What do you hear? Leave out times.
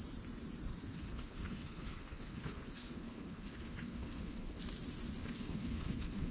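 Steady high-pitched insect chorus droning without a break, over a low background rumble.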